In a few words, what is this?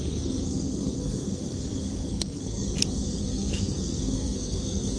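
rumble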